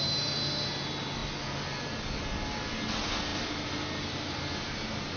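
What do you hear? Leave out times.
Steady machine noise of a guitar-body wood shop: dust-collection ducting and woodworking machinery running, with a constant low hum.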